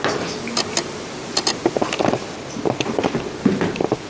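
Handling noise: a run of irregular clicks and light knocks, the loudest a little over two seconds in.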